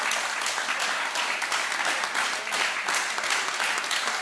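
A small crowd clapping steadily, many hands at once.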